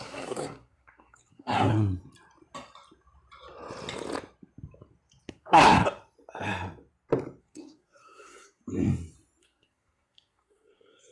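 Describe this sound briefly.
A man slurping hot soup broth from a bowl held to his mouth: about a dozen noisy slurps and sips with short gaps between them.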